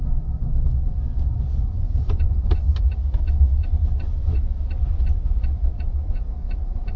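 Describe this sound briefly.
Steady low road and engine rumble inside a car's cabin.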